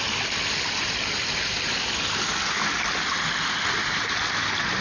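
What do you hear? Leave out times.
Muddy water running steadily down a shallow channel and over a bamboo slat fish trap, an even rushing trickle.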